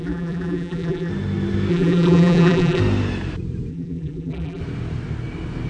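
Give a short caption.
A motor vehicle passing close by.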